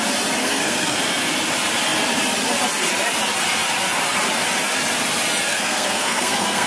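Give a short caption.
Flux-cored arc welding on a steel pipeline repair sleeve: the arc gives a steady, unbroken hiss.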